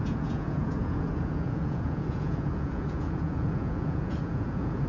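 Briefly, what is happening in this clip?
Airliner cabin noise in flight: a steady low rumble of engines and rushing air, broken by several abrupt cuts.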